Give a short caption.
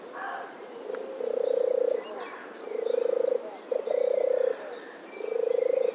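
European turtle dove (Streptopelia turtur) singing.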